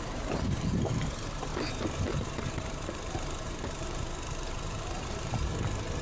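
Subaru Legacy Touring Wagon 2.0i's 2.0-litre flat-four engine idling steadily, heard at the exhaust tailpipe. Several sharp clicks come mostly between about one and a half and three seconds in.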